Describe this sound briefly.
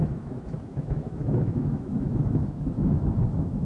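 Steady rain hiss.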